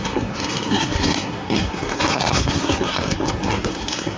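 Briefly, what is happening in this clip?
Cardboard drill box being handled and opened.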